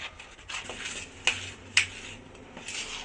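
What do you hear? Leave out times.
Plastic spatula stirring and scraping thick cake batter around a plastic mixing bowl.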